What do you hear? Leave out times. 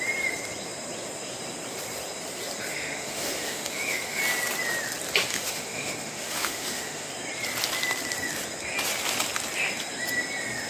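Tropical forest ambience: a steady high-pitched insect drone, with short chirping calls repeating in clusters throughout and a few sharp clicks.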